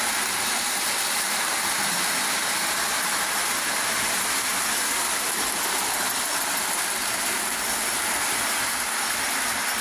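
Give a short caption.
Lionel post-war O-gauge toy trains running on tinplate track: a steady mechanical running noise of the locomotive motors and wheels on the rails.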